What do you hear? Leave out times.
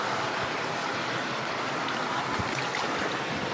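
Steady rush of water in a fast-flowing hill stream.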